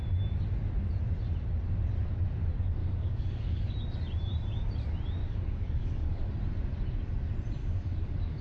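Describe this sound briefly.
Outdoor dawn ambience.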